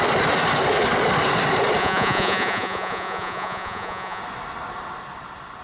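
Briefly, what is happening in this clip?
Amtrak passenger train led by a Siemens ACS-64 electric locomotive approaching at speed: a rumble that builds.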